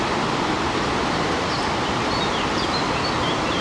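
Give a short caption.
Steady rushing of a tall waterfall.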